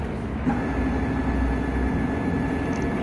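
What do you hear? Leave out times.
Closed-loop stepper motor driving the mill's Z axis under CNC control, making two powered moves.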